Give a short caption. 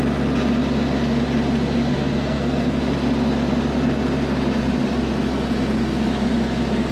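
Compact diesel tractor engine running steadily under a constant load, with a steady low hum and no let-up.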